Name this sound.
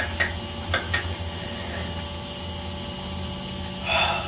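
room tone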